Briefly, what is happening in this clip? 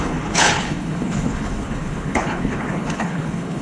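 A few scattered light knocks and clicks.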